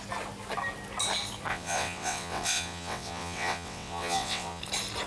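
Eating sounds: chewing and lip smacking, with a metal ladle clinking against a curry bowl, as a series of small irregular clicks and scrapes. A steady low hum runs underneath.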